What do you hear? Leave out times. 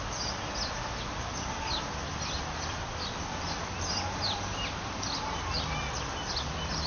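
Birds chirping.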